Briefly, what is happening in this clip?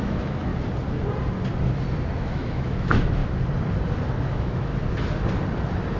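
Steady city-street background of low traffic rumble.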